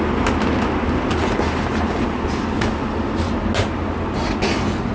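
Hard plastic snap-on shell being pressed onto a MacBook Pro: faint handling, a small click a little before the middle, then a sharp, loud snap as the shell clips onto the laptop's edge.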